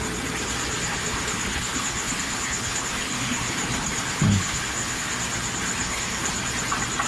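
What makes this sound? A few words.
koi pond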